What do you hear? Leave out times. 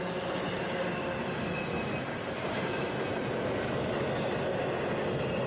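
Loaded double-stack intermodal well cars of a freight train rolling past: steel wheels on rail making a loud, steady rumble and rattle, with faint high-pitched whines coming and going.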